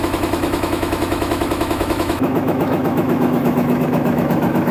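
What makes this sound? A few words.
motorcycle engine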